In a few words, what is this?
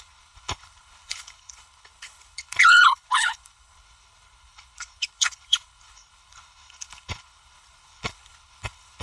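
monkey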